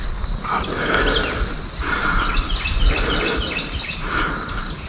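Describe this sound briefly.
Insects calling: a steady high-pitched drone.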